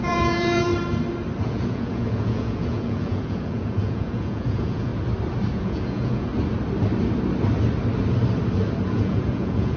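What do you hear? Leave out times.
Passenger coaches rolling past as the train pulls out, a steady rumble of wheels on the rails that grows slightly louder.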